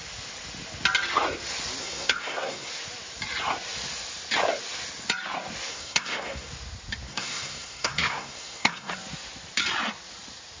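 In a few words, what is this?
wok stirring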